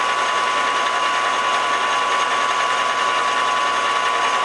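Metal lathe turning a shaft while a twist drill in the tailstock bores a deep hole into it, making a steady machining hum with a constant high whine.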